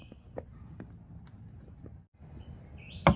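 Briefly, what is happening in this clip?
Machete chopping into wooden and bamboo house poles.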